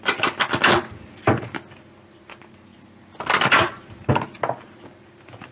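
A deck of romance angel oracle cards being shuffled by hand: quick bursts of cards flicking and slapping against each other, with short pauses between the bursts.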